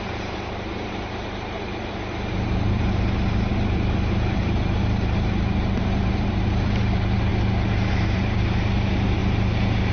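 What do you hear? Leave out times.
Electric locomotive and its train running through the station.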